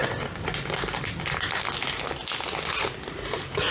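Soft plastic penny sleeves crinkling as trading cards are slid into them: a run of small irregular crackles and rustles, with one sharper click about two and a half seconds in.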